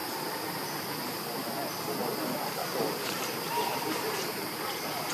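Steady insect chorus in the forest, a continuous high buzzing at two pitches, with a few faint short sounds in the second half.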